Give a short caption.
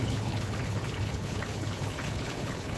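Steady rain falling into a sheet of standing water on a flat rooftop: a dense, even hiss of drops splashing on the water's surface. A low hum underneath swells and fades.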